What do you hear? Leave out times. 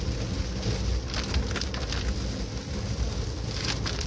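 Heavy rain on a moving car, heard from inside the cabin, over the low rumble of the car driving and its tyres hissing through water on the road.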